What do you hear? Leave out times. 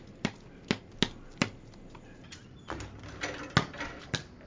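A basketball bouncing on concrete and shots hitting the backboard and rim of a portable hoop: many sharp, irregular thuds and clanks.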